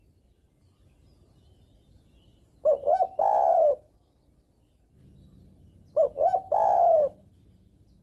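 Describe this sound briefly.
Female spotted dove cooing to call a male.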